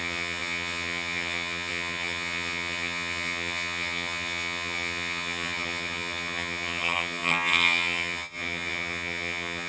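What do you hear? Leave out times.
Steady rush of a stream and small waterfall.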